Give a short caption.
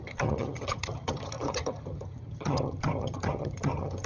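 Hammer striking a chisel held against a brick wall, chipping out mortar.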